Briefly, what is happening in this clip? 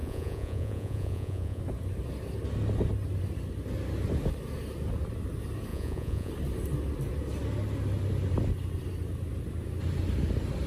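Steady low rumble of a moving road vehicle, engine and road noise heard from on board during a ride.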